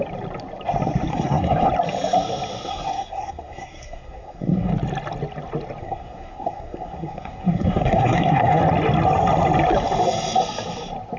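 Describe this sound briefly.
Scuba diver breathing through a regulator underwater.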